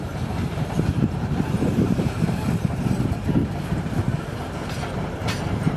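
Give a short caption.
TEM18DM diesel shunting locomotive and freight wagons rolling past, a steady low rumble with wheel and coupling clatter.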